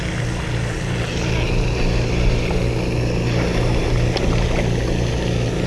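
Steady low hum and hiss from the pond's spraying fountain, with a few light clicks and a small splash near the end as a released fish drops into the water.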